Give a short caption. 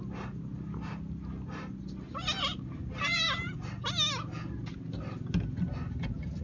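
Cats meowing.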